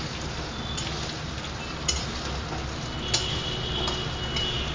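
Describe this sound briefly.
Chopped tomatoes and onions with garlic, ginger and whole spices sizzling steadily in hot oil in a metal kadai. They are stirred with a spatula that clicks and scrapes against the pan a few times.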